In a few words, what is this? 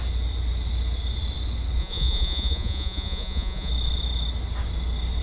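cricket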